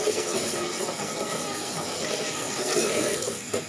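Water running from a garden hose into a plastic watering can, a steady splashing pour that stops about three and a half seconds in, followed by one short knock.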